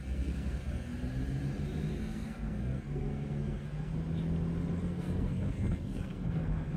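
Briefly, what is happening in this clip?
Car engine and road noise heard inside the cabin.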